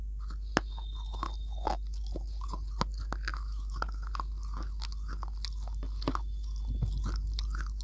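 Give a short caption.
Close-up biting and chewing of a hard, brick-like piece of baked clay.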